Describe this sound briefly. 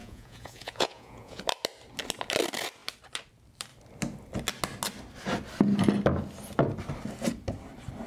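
Clear tape being pulled off a handheld Scotch dispenser, cut on its teeth and pressed and rubbed down onto a pallet-wood board, in many short, irregular strokes.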